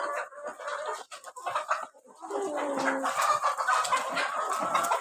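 A flock of Kadaknath chickens clucking, with many calls overlapping and a few longer drawn-out calls in the second half.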